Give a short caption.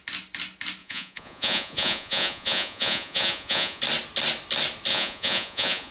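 Sony a6600 mirrorless camera's shutter firing.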